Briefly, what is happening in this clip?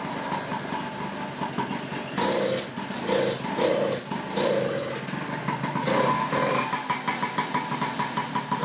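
Vespa 150 GS's two-stroke single-cylinder engine catches suddenly and runs at idle.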